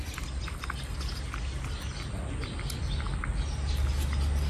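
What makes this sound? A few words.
monkey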